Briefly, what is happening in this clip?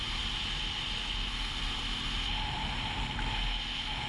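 Single-cylinder dual-sport motorcycle engine running at a steady riding speed, mixed with steady wind rush on the action-camera microphone.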